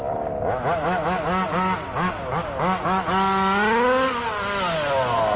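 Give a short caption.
Taylor RC 35cc two-stroke engine of a 1/5-scale gas-powered MCD XS5 Max RC car, revving up and dropping back over and over as the car is driven through accelerations and slowdowns, its pitch rising and falling again and again.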